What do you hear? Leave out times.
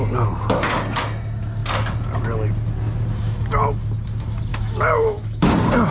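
A man grunts with effort while lifting an air-conditioner condenser unit.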